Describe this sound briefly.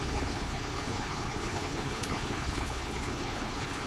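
Washing machine running in the background, a steady even noise with a low hum.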